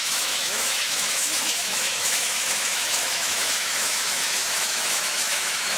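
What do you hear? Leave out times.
Union Pacific 844, a 4-8-4 steam locomotive standing still, hissing steam steadily and loudly.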